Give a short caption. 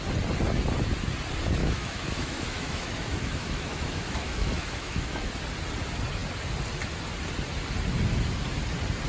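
Heavy rain and strong downburst winds, a steady rush of noise with low, shifting rumbling from gusts buffeting the phone's microphone.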